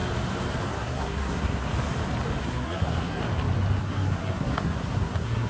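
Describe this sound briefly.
Road traffic: a tipper truck's engine pulling away.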